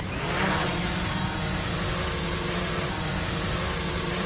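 Small camera drone flying, its motors and propellers making a steady whining hum with a high whine on top. It starts abruptly just after the start.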